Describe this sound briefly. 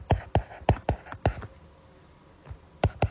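Stylus writing on a tablet's glass screen: clusters of sharp taps as the tip touches down, with soft scratchy strokes between them.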